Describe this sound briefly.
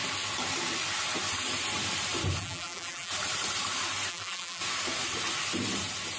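Chicken pieces in spiced yogurt masala sizzling in a metal kadhai on the stove, stirred with a perforated metal spatula.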